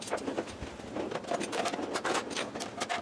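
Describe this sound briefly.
Kitchen knife chopping on a cutting board.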